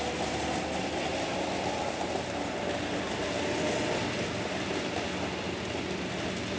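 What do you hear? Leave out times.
Chieftain tank's Leyland L60 two-stroke multi-fuel engine running loud under the throttle as the tank moves off.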